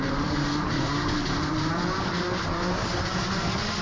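Car engines held on throttle through a drift on a wet track, their pitch wavering only slightly, over a constant hiss of tyres on wet asphalt.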